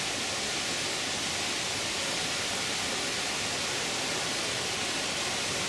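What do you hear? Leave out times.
Tropical rainforest stream running fast over boulders: a steady rush of white water.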